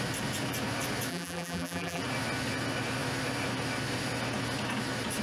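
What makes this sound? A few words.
ratchet wrench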